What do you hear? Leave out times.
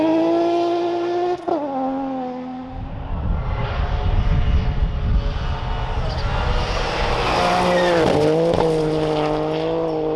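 Rally cars driving flat out on a gravel special stage, one clip after another. The engines rev high, and the pitch dips as the drivers lift for corners before climbing again through the gears, with tyres and gravel hissing underneath.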